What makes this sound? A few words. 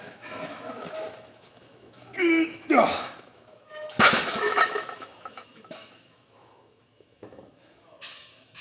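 barbell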